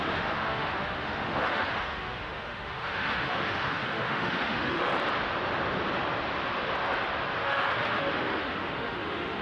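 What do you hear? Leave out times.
Twin Rolls-Royce Trent 1000 jet engines of a Boeing 787-10 on landing.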